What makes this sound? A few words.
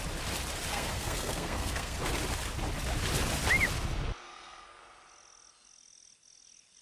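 cornstalks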